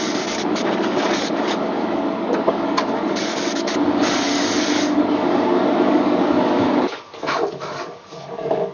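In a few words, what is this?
sanding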